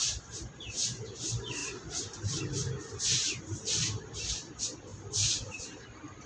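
Water splashed out of a tilted bucket onto a wet concrete floor and dog-cage mat in about a dozen short, irregular swishing splashes, fading near the end.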